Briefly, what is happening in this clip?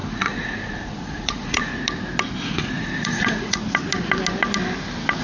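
Clicking of a light's brightness control as it is turned up.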